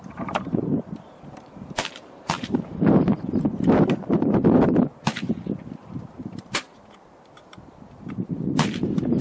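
Air rifles firing at a shooting competition: about six sharp, short cracks, some in close pairs half a second apart, over a low rumbling noise that rises and falls between them.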